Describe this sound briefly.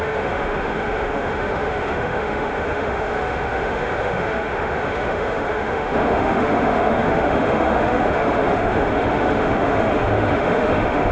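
Bucket-wheel excavator at work, its wheel turning and digging into an iron ore pile.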